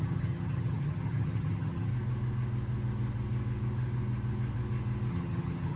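Chevrolet Camaro engine idling steadily on a cold start, heard from inside the cabin, under the steady rush of the radiator fans running at full power. The fans came on at once and would not switch off because of a misplaced ground wire.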